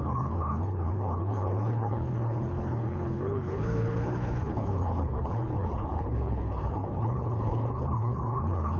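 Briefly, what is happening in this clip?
Dirt late model's V8 engine racing, heard from inside the cockpit.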